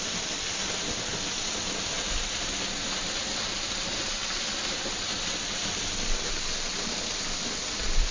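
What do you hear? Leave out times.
Waterfall: a thin fall of water dropping from a rock overhang and splashing into a pool, a steady rushing hiss.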